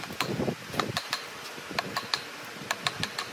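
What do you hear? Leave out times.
Quick runs of sharp clicks and light taps, several to a run, over a steady faint hum.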